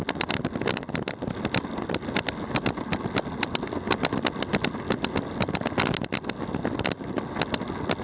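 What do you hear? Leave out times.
DF velomobile rolling at about 42 km/h: a steady, loud rumble of tyre and road noise carried through the shell, with constant small rattles and knocks.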